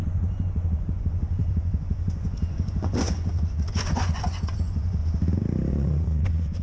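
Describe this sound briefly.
Motorcycle engine running close to the microphone.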